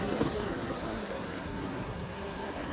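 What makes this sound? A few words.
surf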